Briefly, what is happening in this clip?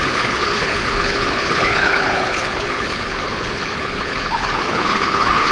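Scooter ride through city traffic: the Yamaha Neos scooter's engine running under a steady rush of road and traffic noise.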